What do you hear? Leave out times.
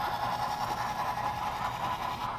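Model trains running on a layout.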